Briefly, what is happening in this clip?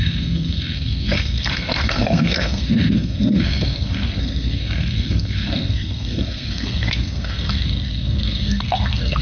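Shallow muddy paddy water lapping and swirling as large fish move through it.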